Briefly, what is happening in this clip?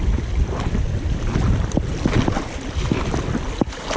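Shallow creek water running over gravel.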